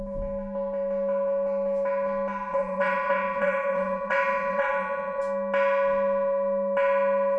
구륭사 절에서...우연히, 스님은 종을 연주 하는 것이 들였다...by chance I was present when a monk intoned the small hanging bell within the temple at Gooreung-sa...